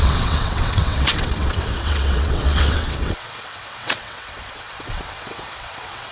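Two crisp clicks of a golf club striking the ball on short chip shots, about three seconds apart. Wind buffets the microphone through the first strike and stops abruptly just before the second.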